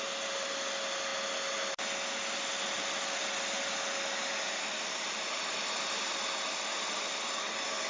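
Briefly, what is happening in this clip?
Shop vacuum running with a steady whine, sucking up metal drill shavings from a van's sheet-metal roof.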